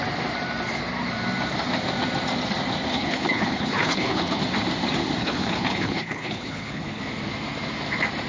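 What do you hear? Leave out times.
Diesel engines of a crawler bulldozer, a dump truck and excavators working together, with occasional metallic clanks.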